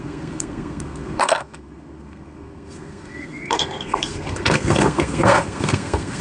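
Small hard resin orgonite pieces and metal bits clicking and clinking as they are handled and set down in a cardboard box: a sharp click about one and a half seconds in, then a quick run of clicks and knocks near the end.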